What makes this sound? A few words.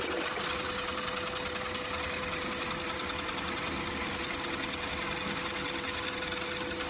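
cordless drill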